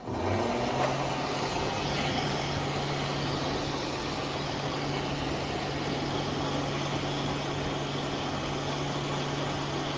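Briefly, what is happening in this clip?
Electric Aire Model R push-button hand dryer starting up and running.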